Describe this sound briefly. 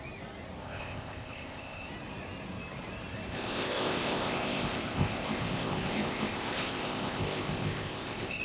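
Istobal M'Start rollover car wash running its brush wash: large rotating brushes spinning against the car amid spraying water, over a steady motor hum.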